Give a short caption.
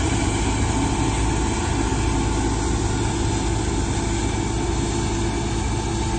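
Claas Lexion 660 combine harvester running steadily while harvesting.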